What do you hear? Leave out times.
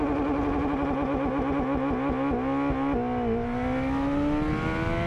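Superbike's four-cylinder engine held at a fixed rpm by launch control with a rapid warble.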